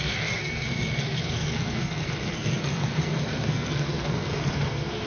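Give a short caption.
Model diesel locomotives, a Fleischmann V100 and a Roco V90, running laps: a steady whirr of their small electric motors and wheels rolling on the rails.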